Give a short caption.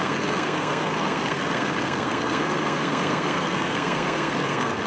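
Tamiya Wild Willy 2 RC buggy driving, with the simulated V8 engine sound of its ESS-One sound unit rising and falling in pitch with the throttle many times. Steady road and wind noise runs underneath.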